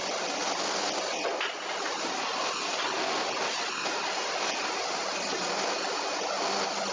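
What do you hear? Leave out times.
Steady, loud hissing machinery noise from a forging hammer and forge shop, with a few faint brief knocks.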